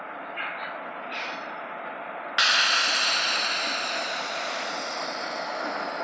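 Diesel freight locomotive's air horn sounding one long blast that starts suddenly about two and a half seconds in and holds, slowly fading, over the steady rumble of the approaching GE B23-7 and EMD GP38-2 diesels.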